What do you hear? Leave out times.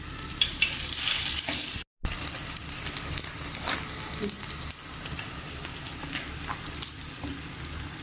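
Egg-dipped bread slices sizzling as they fry in oil in a flat pan, with scattered clicks and knocks.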